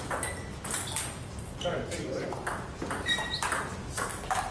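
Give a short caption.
Table tennis rallies: plastic balls clicking off bats and tables in quick, irregular succession, from several tables at once, with voices in the background.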